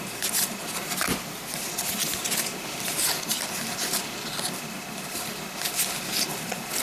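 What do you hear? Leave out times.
2019-20 NBA Hoops trading cards being slid one past another by hand: faint, scattered soft clicks and rustles.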